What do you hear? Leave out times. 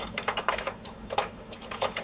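Computer keyboard typing: a quick, irregular run of faint key clicks.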